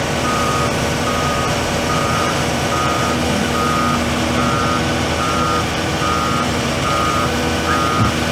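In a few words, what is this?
reversing alarm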